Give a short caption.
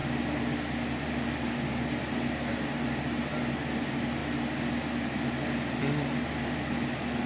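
Steady low mechanical hum with a hiss over it, unchanging, with no distinct events.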